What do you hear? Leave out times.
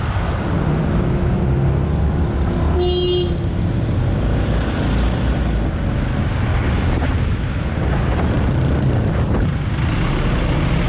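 Yamaha XT250 Serow's air-cooled single-cylinder engine running under way in traffic, with surrounding road and traffic noise.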